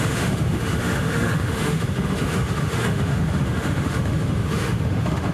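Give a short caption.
Steady riding noise from a Honda CT125 Hunter Cub's 125 cc single-cylinder engine cruising at an even speed, mixed with wind rushing over the bike-mounted microphone.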